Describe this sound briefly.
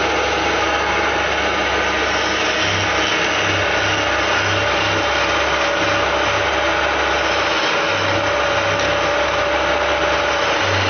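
Small belt-driven wood lathe running steadily, a hand chisel held against the spinning disc on its spindle and later cutting the wooden workpiece.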